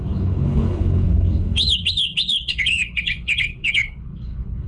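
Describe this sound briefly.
Orange-headed thrush singing.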